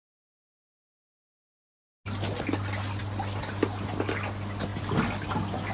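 Dead silence for about two seconds, then water dripping and trickling over a steady low hum.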